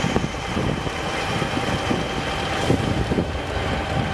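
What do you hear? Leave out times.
Engine noise from military vehicles in the field: a steady whine over an uneven rumble with irregular knocks.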